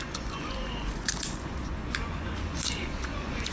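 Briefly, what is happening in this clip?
Hard candy being bitten between the front teeth: a handful of sharp cracks and clicks.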